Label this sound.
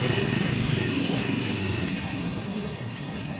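engine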